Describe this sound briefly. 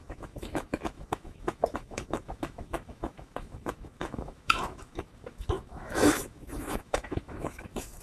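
Close-miked chewing of a chocolate-coated ice cream bar: a steady fine crackle of the hard chocolate shell breaking between the teeth.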